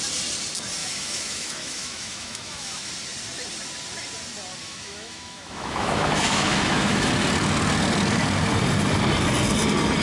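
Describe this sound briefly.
A van passes on a cobbled street, its sound swelling and fading.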